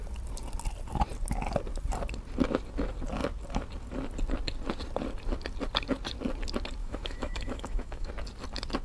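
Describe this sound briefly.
Wet chalk being bitten and chewed right at a lavalier microphone: a continuous stream of moist crunching and crackling.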